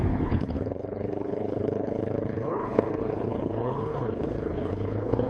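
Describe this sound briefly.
Kawasaki ZX-9R sport bike's inline-four engine heard from the rider's helmet camera, with wind rush on the microphone while cruising.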